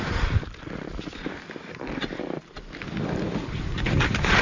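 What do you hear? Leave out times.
Wind buffeting a skier's camera microphone, with the hiss of skis sliding over snow.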